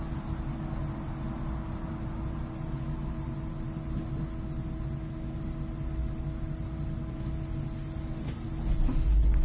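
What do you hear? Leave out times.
Solaris Trollino II trolleybus standing still with a steady electric hum.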